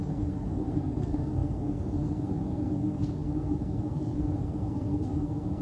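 Steady low room hum and rumble with a faint, even tick about once a second.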